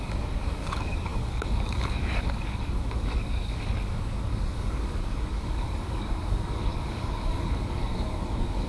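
Steady low rumble of wind buffeting an action camera's microphone, with a single sharp click about one and a half seconds in.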